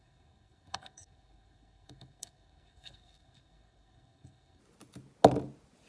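Scattered light clicks and taps of steel tweezers, a soldering iron and small parts being handled on a workbench during soldering, with one louder knock toward the end.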